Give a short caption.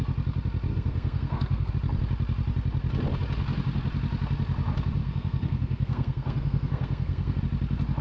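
Kawasaki Versys 650's parallel-twin engine running steadily at low revs, with clatter and knocks as the bike jolts over a rough dirt trail.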